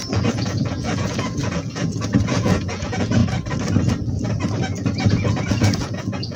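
Footsteps of a man and a donkey moving through brush, an irregular rustling and crunching, with birds chirping faintly.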